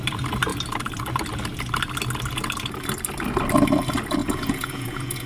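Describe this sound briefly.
Mr. Coffee drip coffee maker brewing: coffee trickling and dripping into the glass carafe, with many small pops and clicks over a low steady hum.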